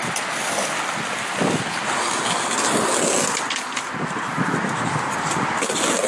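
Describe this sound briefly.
Skateboard wheels rolling on asphalt: a steady rough rolling noise, with a few sharp clicks and knocks from the board along the way.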